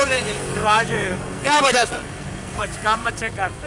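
Men's voices talking over a steady low hum of road traffic.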